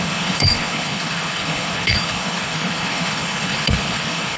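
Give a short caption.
Axe striking an upright wooden pole: six sharp blows at uneven intervals, the last two close together, several leaving a short metallic ring.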